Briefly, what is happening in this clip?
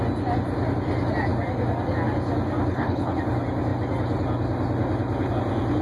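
Crown Supercoach Series II bus's diesel engine idling with a steady low hum, heard from inside the bus, with faint passenger voices over it.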